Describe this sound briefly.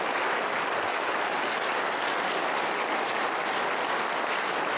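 Audience applauding.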